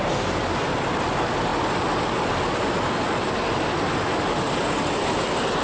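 Steady, even mechanical noise of parked semi-trucks idling, holding the same level throughout.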